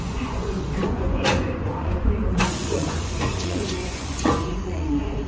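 Three sharp knocks as an alloy wheel is handled on a tyre-changing machine's turntable, the first the loudest, over a steady hiss and low hum of workshop noise.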